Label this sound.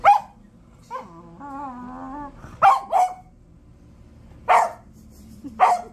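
dog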